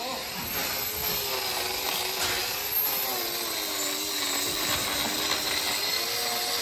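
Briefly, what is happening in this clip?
Handheld angle grinder with a trimming disc grinding a cow's hoof, its motor pitch dipping and recovering as the disc bites into the horn.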